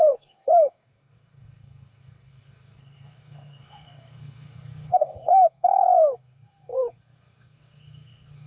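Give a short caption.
Spotted dove cooing.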